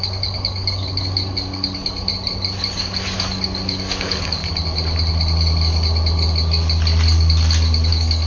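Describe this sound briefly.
Rainforest insects trilling in one steady, high-pitched pulsing drone, with a low, rhythmically pulsing call underneath, typical of frogs.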